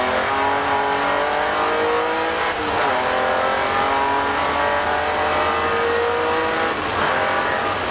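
BMW M3 race car's engine heard from inside the cockpit, accelerating hard through the gears: its pitch climbs steadily, drops at an upshift about two and a half seconds in, climbs again and drops at another upshift near the end.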